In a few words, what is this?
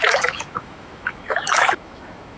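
paddle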